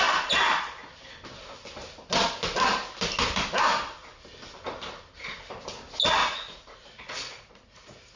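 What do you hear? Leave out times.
Boxing-gloved punches landing on a hanging Everlast heavy bag in quick combinations of two to five strikes, with short pauses between the combinations.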